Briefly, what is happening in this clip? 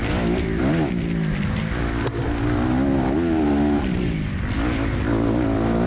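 Enduro motorcycle engine heard from a camera mounted on the bike, its pitch rising and falling over and over as the rider opens and closes the throttle on a rough dirt track, over a heavy low rumble.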